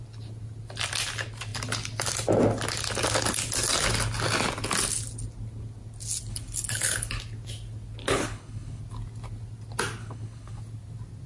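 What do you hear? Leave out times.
Scattered clicks and short rustles of plastic makeup cases being handled.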